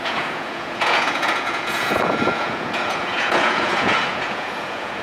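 Heavy machinery running, with two louder stretches of metallic screeching and grinding, one from about half a second in and one near the middle.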